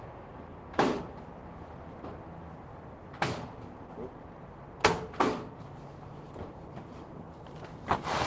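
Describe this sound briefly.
Hands-on work on a tarp-covered dog pen.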